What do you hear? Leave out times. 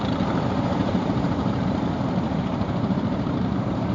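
Motors of fishing boats coming in from sea make a steady, continuous drone.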